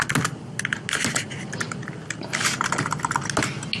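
Computer keyboard keystrokes: an irregular clatter of key presses and clicks as a command is copied and entered in a terminal.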